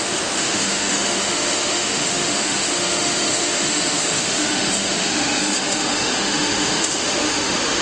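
Woodworking CNC router machining a wood panel: the spindle and its dust extraction run with a steady whirring noise. Its hum steps up in pitch about one and a half seconds in.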